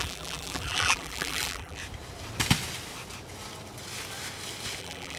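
Dry fallen leaves crackling and rustling under footsteps and a branch dragged across them, with a louder rustle about a second in and a sharp knock about two and a half seconds in.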